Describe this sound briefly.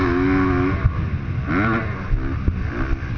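Dirt bike engine revving up and down as it is ridden around a motocross track, the revs rising and dropping over and over through the corners and jumps.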